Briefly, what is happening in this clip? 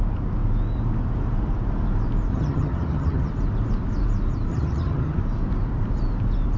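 A steady low rumble of city traffic.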